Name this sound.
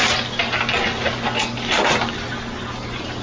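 plastic bag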